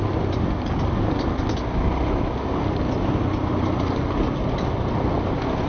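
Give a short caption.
Honda trail motorcycle's single-cylinder engine running as the bike rides over a rough dirt track.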